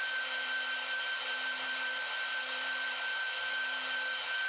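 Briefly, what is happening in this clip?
Four-spindle CNC router carving wood: the spindle motors run with a steady high-pitched whine over a constant hiss of the bits cutting the board.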